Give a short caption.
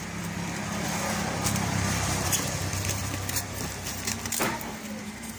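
Cardboard, styrofoam and a coiled power cable being handled and lifted out of a box: rustling with several sharp clicks and knocks.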